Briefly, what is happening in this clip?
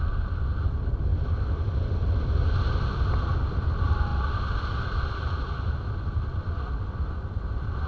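Airflow buffeting the microphone in paraglider flight.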